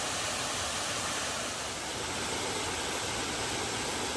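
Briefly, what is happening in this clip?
Waterfall pouring and splashing onto rocks.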